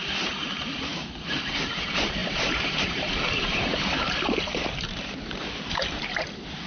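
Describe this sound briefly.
Steady outdoor noise of wind and lapping water at a lake bank, with a spinning reel being wound in during a lure retrieve.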